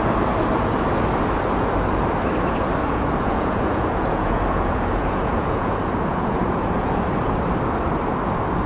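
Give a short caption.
Steady road-traffic noise from the Gwangjin Bridge roadway.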